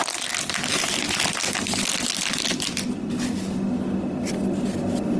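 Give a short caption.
A trading-card pack's foil wrapper being torn open and crinkled by hand.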